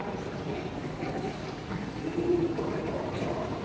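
Busy shopping-mall ambience: a steady hum of indistinct crowd chatter and background noise in a large, echoing hall.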